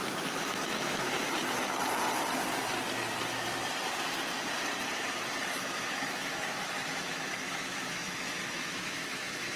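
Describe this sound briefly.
Model railway train running along the track: the locomotive's small electric motor and the rolling stock's wheels make a steady running sound.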